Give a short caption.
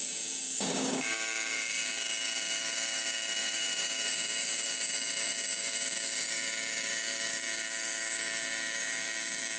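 AC TIG welding arc on aluminum, a steady high-pitched electric buzz as a bead is laid along a lap joint.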